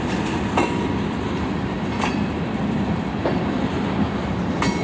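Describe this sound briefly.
Freight train cars (gondolas and covered hoppers) rolling steadily past: a continuous loud rumble of steel wheels on rail.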